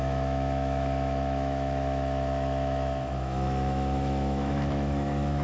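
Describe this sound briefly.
Hangkai 6 hp two-stroke outboard motor pushing an inflatable dinghy.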